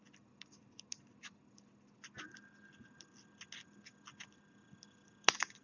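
Light metallic clicks and scrapes of a small split ring being worked onto an engraved metal pet ID tag: a scattered run of tiny ticks, with the sharpest click about five and a half seconds in.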